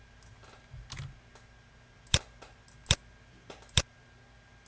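Computer keyboard and mouse in use: three sharp clicks a little under a second apart about midway, with a few softer taps before, over a faint steady low hum.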